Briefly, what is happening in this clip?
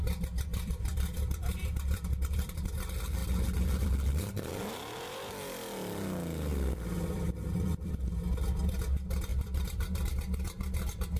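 Car engine running with a rapid, even pulsing beat.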